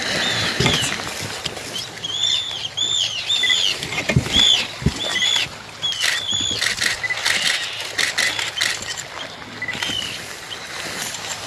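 Birds calling: many short, high, arched calls repeated in quick series, thickest in the middle, with scattered clicks and a few low thumps.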